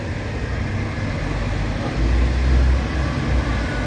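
Passenger lift's drive motor running with a steady low hum while the cabin travels, heard through the glass of the shaft, with a deeper rumble swelling for about a second and a half midway.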